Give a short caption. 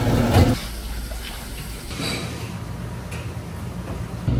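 Sushi-kitchen work sounds.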